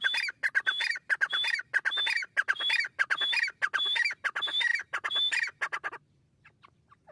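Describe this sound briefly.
Gray francolin (teetar) calling.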